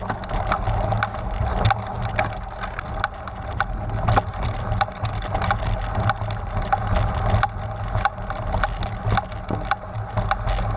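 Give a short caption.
Trek Stache 29-plus hardtail mountain bike ridden over rough, rocky trail: tyres crunching over rock and gravel, with a constant clatter of irregular clicks and rattles from the bike.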